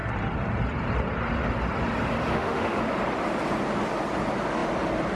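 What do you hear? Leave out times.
Keihan electric trains, 8000 series among them, running through stations: a steady rumble of wheels on rail and running gear.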